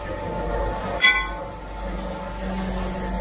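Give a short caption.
Crystal grinding machine with a rotating lapping disc running with a steady hum.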